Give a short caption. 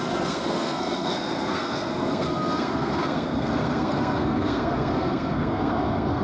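Boeing 747-400 freighter's four turbofan engines at takeoff thrust as it lifts off and climbs away: whining engine tones fall in pitch as it passes.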